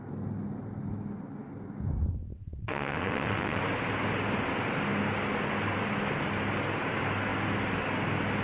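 Steady rushing background noise with a low hum, which cuts abruptly to a louder, brighter hiss about two and a half seconds in and then holds steady.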